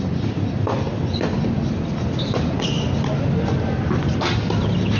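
Tennis balls being struck by rackets and bouncing on a hard court: a string of sharp, irregularly spaced knocks, the loudest in the first second and a half.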